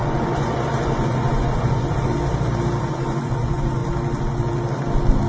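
Steady rushing background noise over a low drone, swelling and dipping irregularly in loudness.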